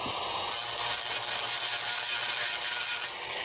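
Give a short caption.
Dremel rotary tool running and grinding at the press-fit pin of the rear wiper on a diecast model car body.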